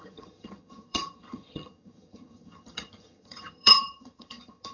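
Metal spoon scraping and clinking against a ceramic bowl while stirring a paste of ground herbs and oil. A run of light taps, with sharper ringing clinks about a second in, about three seconds in, and loudest just before four seconds.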